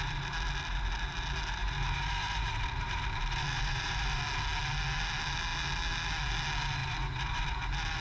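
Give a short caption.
Steady rush of airflow over a wing-mounted action camera's microphone on a hang glider in flight, with a deep buffeting rumble and a faint wavering tone.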